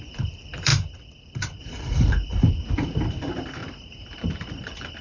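Steady high-pitched insect trill, with two sharp clicks a little under a second apart about half a second in; the first click is the loudest sound.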